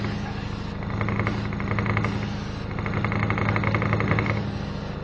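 A small motor running steadily with a low hum, and over it a rapid rattling buzz that comes and goes in irregular stretches of about a second or more, the longest about three seconds in.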